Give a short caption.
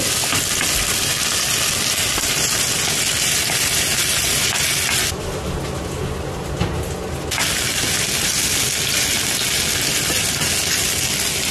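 Mung bean pancakes (bindaetteok) sizzling steadily as they pan-fry in oil.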